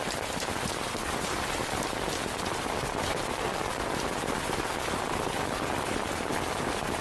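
Steady rain falling, with many scattered sharp drop hits.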